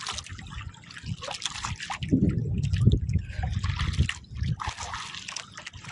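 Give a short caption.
Seawater sloshing and lapping against the hull of a small outrigger boat on a choppy sea, in uneven swells with scattered small splashes.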